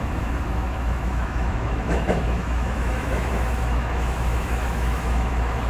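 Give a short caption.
JR West 221 series electric train running, heard from on board: a steady low rumble of wheels on rail.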